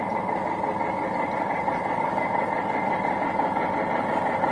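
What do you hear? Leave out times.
A 5-inch gauge miniature locomotive and its train of carriages running past on the track.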